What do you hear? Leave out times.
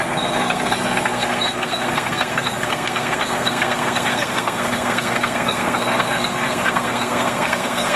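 Shantui SD22 crawler bulldozer's diesel engine running steadily under load as the machine rips through dry dirt, with a constant hissing mechanical noise.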